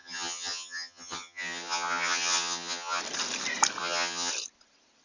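Water splashing and sloshing as diced sweet gourd pieces are washed by hand in a metal basin, and a cup is dipped into a bucket of water. Scattered splashes at first, then about three seconds of continuous sloshing that stops abruptly.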